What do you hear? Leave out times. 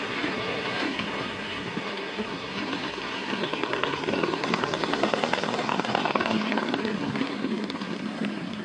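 OO gauge model Class 35 Hymek diesel locomotive running with a freight train on model track.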